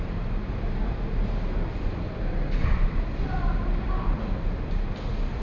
宜蘭轉運站, Yilan City - Station hall
Bus Transfer Station, Station hall
Sony PCM D50+ Soundman OKM II
宜蘭縣 (Yílán), 22 July 2014, 14:58